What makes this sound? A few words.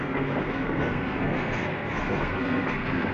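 steam train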